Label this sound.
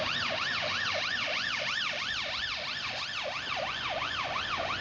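ambulance siren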